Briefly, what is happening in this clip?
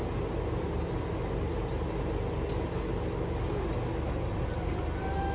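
Scania K320UA articulated bus's five-cylinder diesel idling, a steady low rumble heard from inside the passenger cabin.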